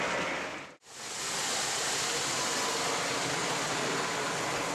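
O gauge model trains running on three-rail track: a steady rushing rattle of wheels and motors on the rails. It drops out about a second in and fades back up at the same level.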